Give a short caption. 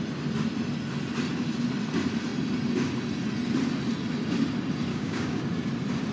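Freight cars of a long train rolling steadily past on the rails: a continuous rumble of steel wheels with a low hum and scattered light clicks.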